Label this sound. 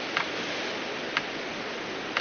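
metronome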